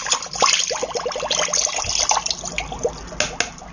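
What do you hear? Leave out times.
Cold water poured from a bottle onto granulated sugar in an aluminium pressure-cooker pot, splashing and gurgling.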